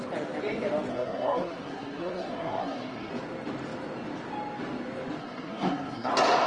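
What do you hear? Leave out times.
Racquetball play in an enclosed court: sharp echoing smacks of racquet on ball and ball on walls, with sneakers squeaking on the hardwood floor.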